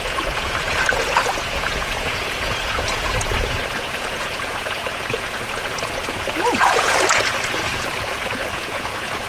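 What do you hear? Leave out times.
Shallow water sloshing and splashing as a person wades and feels about in the water by hand, with three short bursts of splashing.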